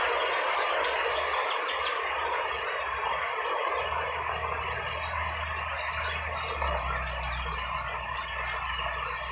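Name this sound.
wind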